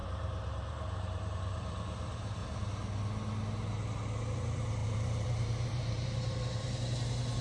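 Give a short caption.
A train at a station platform.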